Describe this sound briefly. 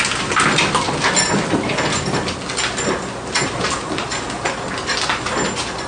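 Boat trailer carrying a small boat with an outboard motor being pushed by hand across a concrete garage floor: clicking and rattling of the trailer and its load as it rolls.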